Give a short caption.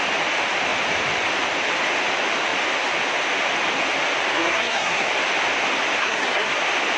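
Heavy rain falling, a dense steady hiss that fills the sound without let-up.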